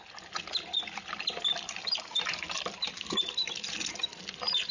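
Hand-cranked metal meat grinder being turned as pork skin is pushed through it, giving a short high squeak that repeats about every two-thirds of a second, with small clicks and crackles in between.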